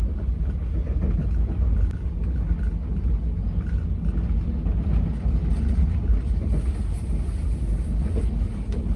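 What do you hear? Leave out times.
Steady low rumble of the New Delhi–Banaras Superfast Express under way, its wheels running on the track, heard from inside the first-class AC coach through the closed window.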